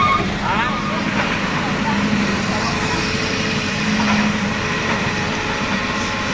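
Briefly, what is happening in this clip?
Diesel truck engines running at low revs, with men's voices talking and calling out over them.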